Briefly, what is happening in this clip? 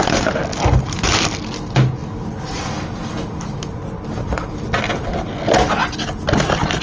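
Hands opening a sealed cardboard trading-card box and its foil card packs: scattered bursts of tearing and crinkling, with quiet stretches between them.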